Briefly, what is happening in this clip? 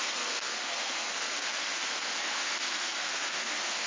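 Fast-flowing forest stream rushing steadily over rocks and logs.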